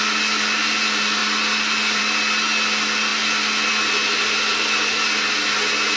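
Countertop jug blender running steadily with an even motor hum and whine, puréeing cooked pumpkin and cheese into a smooth cream.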